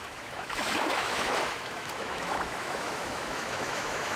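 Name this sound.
ocean waves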